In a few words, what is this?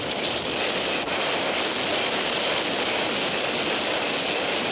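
wind noise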